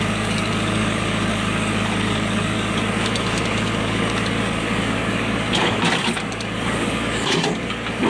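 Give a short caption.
JCB backhoe loader's diesel engine running steadily while its rear digging bucket works at a rock in the soil, with short bouts of scraping and knocking from the bucket against stone and earth several times.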